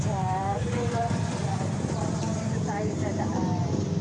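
Indistinct voices, too faint or distant for words, over a steady low rumble.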